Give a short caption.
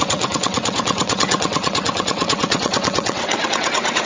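Boat's diesel engine running steadily with a rapid, even knocking.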